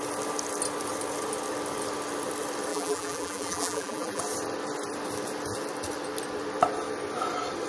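Spatula scraping and pushing roasted semolina-sugar mixture out of a nonstick kadai onto a steel plate, with a few faint clicks over a steady hum.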